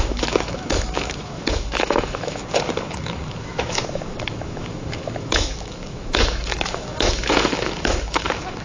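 A hand hammer pounding chunks of ant-nest stone ore into a hollow on a large boulder, crushing the gold-bearing rock: sharp stone-on-stone strikes about one a second, fainter for a couple of seconds mid-way, with grit crunching between blows.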